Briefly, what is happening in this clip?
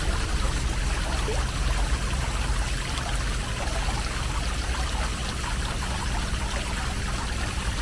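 Fountain running steadily: a dome-shaped jet of water splashing down onto a metal grate over its basin, an even, unbroken rush of falling water.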